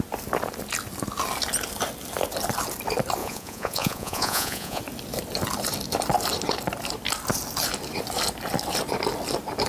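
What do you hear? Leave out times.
Close-miked biting and chewing of crispy fried cheese balls: a dense, irregular run of sharp crackly crunches.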